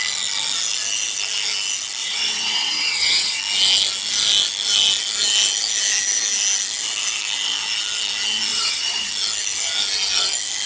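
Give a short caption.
Small power sander with a sandpaper disc wet-sanding a plastic headlight lens.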